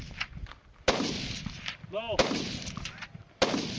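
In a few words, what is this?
gunshot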